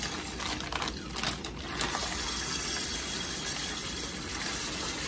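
Dry rice pouring from a plastic bag into a pot of water: a steady, even rushing hiss that cuts off near the end as the pouring stops.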